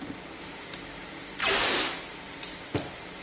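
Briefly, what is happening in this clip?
Kraft paper being handled, folded and crinkled around a wooden stool.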